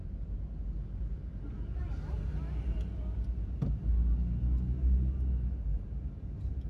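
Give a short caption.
Steady low rumble of a car's engine and road noise heard from inside the cabin as it creeps through slow city traffic.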